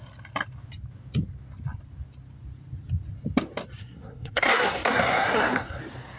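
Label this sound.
skateboard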